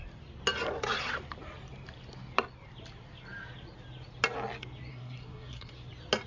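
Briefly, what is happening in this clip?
A metal ladle stirring shellfish meat in a pan of boiling water, knocking and scraping against the pan several times. Chickens cluck in the background.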